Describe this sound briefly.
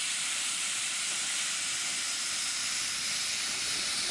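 Steam locomotive Sigbjörn hissing loudly as it blows steam from its cylinder drain cocks while starting off.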